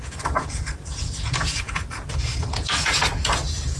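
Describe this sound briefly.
Paper pages of a large book being turned by hand: a run of soft rustles and slides.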